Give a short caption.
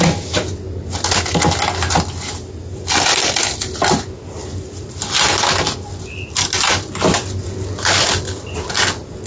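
Plastic cling film crinkling and crackling in irregular bursts as it is pulled from its box and pressed down over the rim of a glass bowl.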